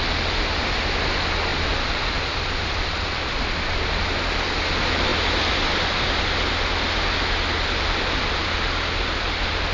幸福沙灣, Hsinchu City - Seawater begins to boom
Seawater begins to boom, On the beach, Binaural recordings, Sony PCM D100+ Soundman OKM II